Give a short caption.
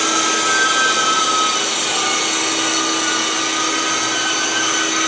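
Rotovac DHX rotary carpet extractor running steadily while worked over carpet: a dense vacuum roar with a steady high whine on top.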